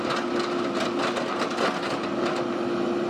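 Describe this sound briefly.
JCB backhoe loader working, its diesel engine running steadily with a constant hum while the rear bucket scrapes and drags stony soil, giving scattered clicks and clatters of stones and grit.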